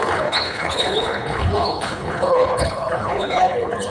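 Several voices talking and calling out at once in a gym, with a volleyball bouncing on the wooden floor a few times.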